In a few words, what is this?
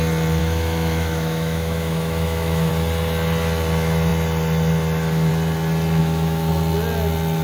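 outboard motor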